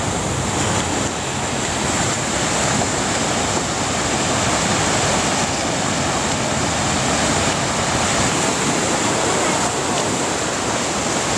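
Small waves breaking and washing up a sandy beach: a steady, unbroken rush of surf.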